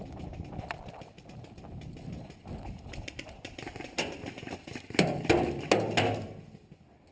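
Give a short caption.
Running footsteps thudding on grass and dirt, with the rustle and knock of carried gear.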